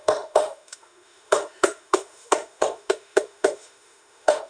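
Shoemaker's hammer striking the cupsole of a sneaker to press the contact-cemented sole firmly onto the upper: quick dull knocks about three a second, pausing briefly twice.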